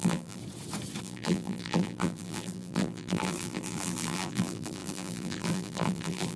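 Irregular clicks, taps and wet handling noises as a strip of paper drywall joint tape is pressed into and pulled out of a plastic tray of wood glue, over a steady low hum.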